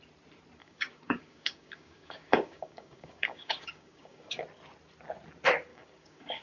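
Close-up chewing with wet mouth clicks and smacks, a dozen or so short sharp sounds at uneven intervals.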